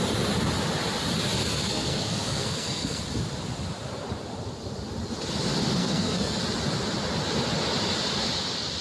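Sea waves breaking and washing up on a pebble shore in a steady rush, with a second wave surging in about five seconds in.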